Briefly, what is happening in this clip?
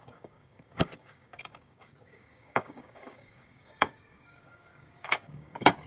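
A knife cutting thin bamboo strips on a wooden board makes a series of about seven sharp clicks and knocks at uneven intervals.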